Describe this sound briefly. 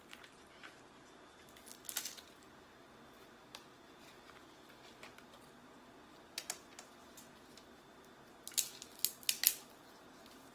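Snow crab legs snapped and their shells cracked by hand: scattered sharp cracks.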